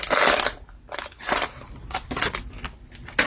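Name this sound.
cellophane wrapper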